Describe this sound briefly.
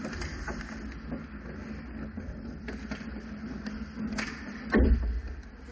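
Ice hockey play on an indoor rink: skates scraping and sticks and puck clicking on the ice.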